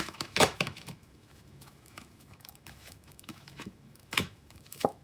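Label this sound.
playing cards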